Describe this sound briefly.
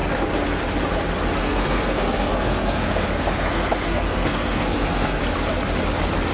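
Automatic continuous fish fryer at work: small fish sizzling in hot oil with a dense, steady crackle, over the steady hum of the line's drive motor.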